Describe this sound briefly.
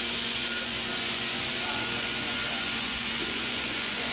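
Steady machine hum with a high, even hiss from an idle ATC CNC router and its controller, the spindle not turning.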